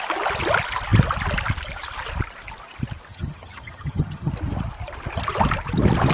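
Small waves lapping and splashing irregularly against a rock at the water's edge, with a light hiss of moving water; it eases off for a while in the middle, then picks up again.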